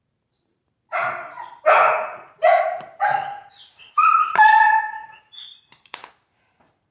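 A dog barking: four barks in quick succession, then two higher-pitched barks.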